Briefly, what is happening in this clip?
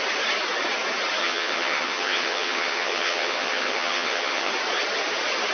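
Steady rushing of a river: an even hiss of flowing water that does not change.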